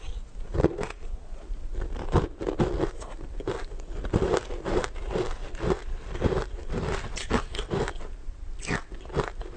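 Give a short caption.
A person eating close to a clip-on microphone.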